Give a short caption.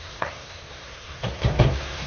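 Garlic slices and ground meat sizzling in oil in a nonstick frying pan while a wooden spatula stirs them.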